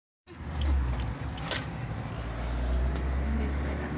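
Car's engine and road noise as a steady low drone heard inside the cabin while driving, starting about half a second in, with a sharp click about one and a half seconds in.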